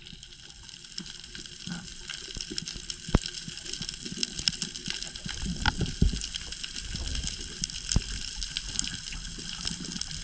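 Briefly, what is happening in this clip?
Underwater sound picked up by a camera on a rocky reef during a freedive: a steady hiss with many scattered sharp clicks and crackles, and low rumbles of water moving around the camera.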